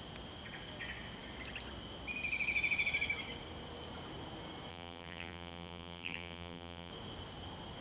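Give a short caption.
Crickets and other insects trilling in a steady high-pitched drone, one of them in a regular pulsing chirp.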